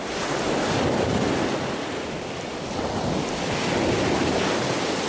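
Ocean waves washing onto a shore, swelling twice: once about a second in and again around four seconds in.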